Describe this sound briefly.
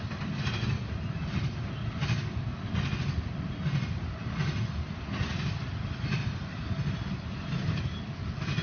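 Norfolk Southern double-stack intermodal train rolling past.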